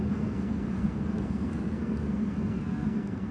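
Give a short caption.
Steady cabin noise of a Boeing 787-9 taxiing: a constant low hum and rumble from the engines at low thrust and the airflow in the cabin.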